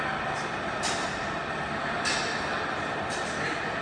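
Steady rumbling gym background noise, with a few brief rustles or soft knocks.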